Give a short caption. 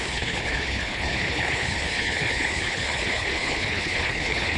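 Water splashing down a small rock cascade into a garden pond.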